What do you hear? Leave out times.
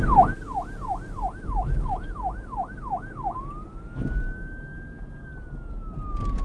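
Police car siren, first in fast yelp mode, a quick repeating up-and-down sweep.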